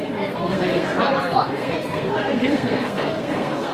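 Many people talking at once in a large room: a steady background of overlapping conversation with no single voice standing out.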